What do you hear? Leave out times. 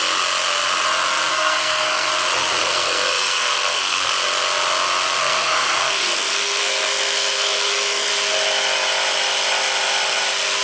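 Jigsaw fitted with a thin scrolling blade running steadily while cutting curves along a traced line in 3/16-inch luan plywood.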